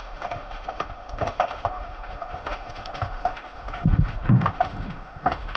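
Underwater sound picked up by the diver's camera: irregular clicks and knocks over a faint hiss, with two stronger low thumps about four and four and a half seconds in.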